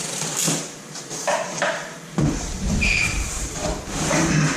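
Cardboard shipping box being opened by hand: flaps and packing material rustling and scraping, with a sharp knock about halfway through.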